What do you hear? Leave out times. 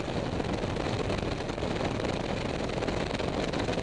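Strong wind of over 30 mph blowing across the microphone: a steady, loud rumble and rush of wind noise with no break.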